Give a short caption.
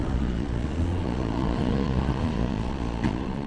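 Road traffic on a town street.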